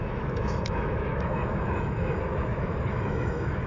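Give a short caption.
Wind buffeting an action camera's microphone: a steady, loud rumble with no rise or fall.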